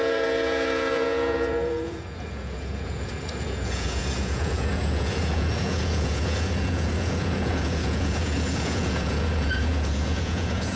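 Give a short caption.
Diesel engines of two EMD SD40T-2 locomotives rumbling as they approach, with the grade-crossing bells ringing.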